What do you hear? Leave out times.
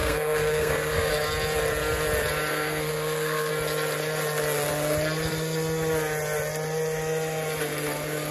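Battery-powered cordless string trimmer running continuously as it edges grass along a concrete sidewalk.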